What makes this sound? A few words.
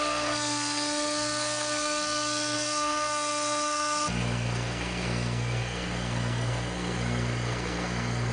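CNC spindle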